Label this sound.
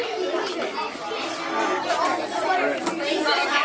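children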